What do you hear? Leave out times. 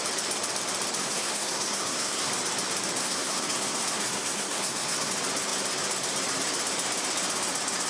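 Warner & Swasey servo pindrafter running steadily while drafting wool sliver: a fast, dense mechanical clatter with a strong high hiss.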